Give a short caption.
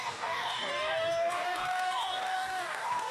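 Basketball shoes squeaking in many short chirps on a hardwood court and a basketball being dribbled, with spectators calling out.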